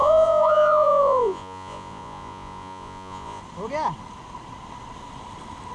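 A high voice holds one long cry for about a second and a half at the start, over the steady rush of river water, which carries on alone afterwards.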